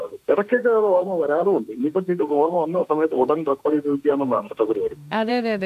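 Speech only: a voice talking continuously over a narrow, telephone-like line. A clearer, fuller voice takes over near the end.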